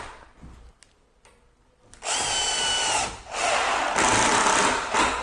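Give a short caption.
Cordless drill driving the mounting screws of a pocket door lock in four short runs, with a long pause after the first.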